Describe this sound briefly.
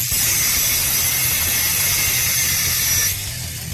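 Metal chop saw cutting through a rusty steel channel.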